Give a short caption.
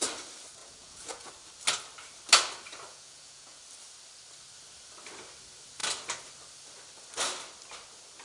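A covered barbecue grill being wheeled across wooden deck boards and hauled up wooden steps: a string of irregular knocks and clunks.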